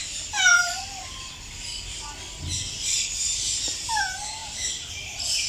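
Cats meowing: two drawn-out meows that fall in pitch, the louder about half a second in and a second one about four seconds in.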